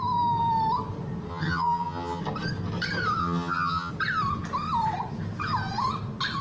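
Puppy howling and whining in high calls: one long, slightly falling call, then about seven shorter calls that dip and rise in pitch.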